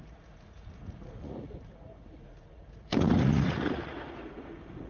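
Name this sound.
rifle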